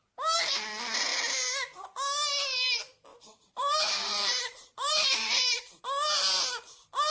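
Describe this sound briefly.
A baby crying hard.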